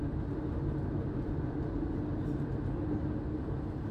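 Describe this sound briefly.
MVB NGT8D tram standing with its onboard equipment running in a steady hum.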